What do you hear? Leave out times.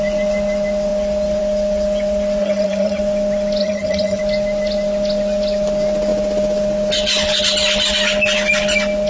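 Steady electrical hum of two constant tones, one low and one higher.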